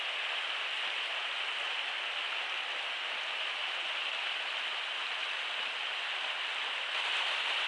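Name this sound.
stream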